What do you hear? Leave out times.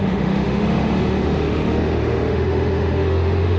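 Racing go-kart engine heard close from onboard, running loud with its pitch rising and falling as the throttle changes, with other kart engines close by.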